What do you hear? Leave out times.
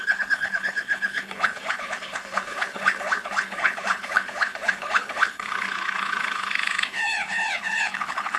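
Male Malinois Waterslager canary singing.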